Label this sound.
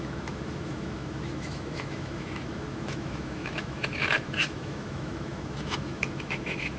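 spatula scraping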